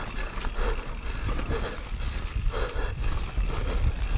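Downhill mountain bike riding fast down a rooty, leaf-covered forest trail: tyres rolling over dirt and leaves, with short knocks and rattles as the bike hits bumps, and low wind rumble on the action camera's microphone.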